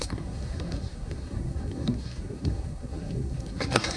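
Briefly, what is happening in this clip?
Wind rumbling on the microphone over choppy water, with water splashing up against a kayak.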